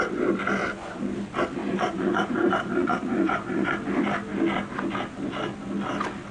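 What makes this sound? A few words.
scissors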